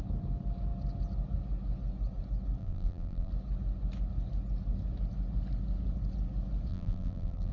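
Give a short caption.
A steady low rumble whose loudness flutters quickly and unevenly, with a few faint, brief higher tones.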